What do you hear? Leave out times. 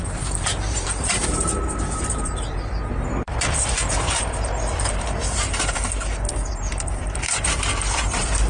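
Handling noise: alarm cables rustling and clicking against plastic trunking and the panel's plastic housing as they are sorted and fed to the terminals, many small irregular taps and clicks over a steady low rumble.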